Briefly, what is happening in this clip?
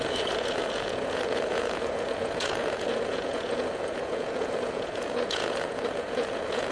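Riding noise from a camera on a moving bicycle.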